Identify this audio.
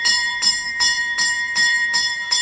Sound effects > Vehicles
isbil02 kort
the ice cream truck
cream, ice, truck